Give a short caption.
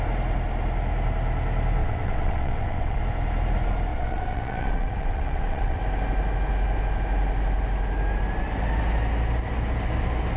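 Light aircraft's piston engine and propeller at takeoff power, heard from inside the cabin during the takeoff roll.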